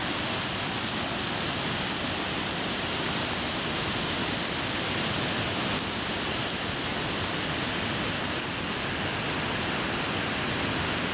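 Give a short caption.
Mountain river in flood after heavy rain, muddy white water rushing over boulders and small falls: a loud, steady rush of water.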